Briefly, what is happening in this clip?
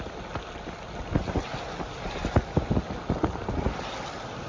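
Wind buffeting the microphone: a steady low rumble broken by irregular thumps.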